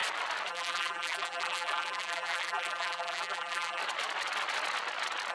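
Steady rush of wind over the microphone of a camera mounted outside a vehicle moving at road speed, a constant hiss with a fast flutter, mixed with tyre and road noise.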